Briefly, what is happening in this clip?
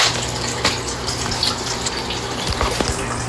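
A few light, irregularly spaced clicks and taps, fingertips tapping a phone's touchscreen keyboard, over a faint steady low hum.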